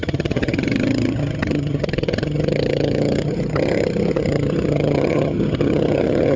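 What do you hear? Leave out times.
Off-road dirt bike engines revving up and down as the bikes climb a steep rocky slope, with repeated knocks and clatter.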